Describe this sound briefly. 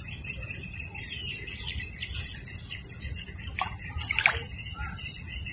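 Marsh ambience: a steady high-pitched insect drone.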